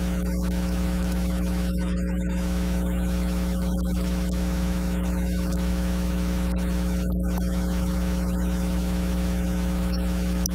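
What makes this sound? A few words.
hum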